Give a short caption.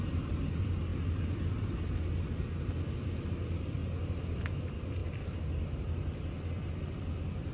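A steady low rumble with a few faint clicks.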